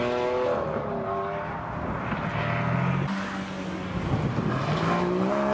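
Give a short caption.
High-performance car engines accelerating hard away one after another, each note rising through the gears with breaks at the shifts.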